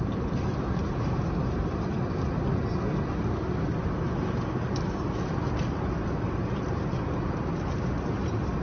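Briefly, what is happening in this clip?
Steady low rumble of engine and airflow noise inside the cabin of an Emirates Airbus A380, broken by three brief dips.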